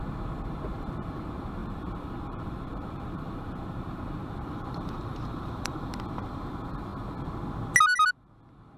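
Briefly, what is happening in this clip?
Steady running noise of a semi-truck heard from inside its cab, an even engine and road rumble.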